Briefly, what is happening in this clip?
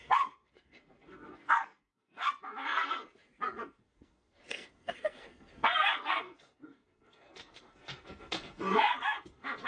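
Two puppies play-fighting, giving repeated short barks at an irregular pace.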